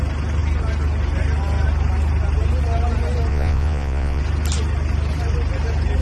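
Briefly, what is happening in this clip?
A steady low rumble with several people talking faintly in the background.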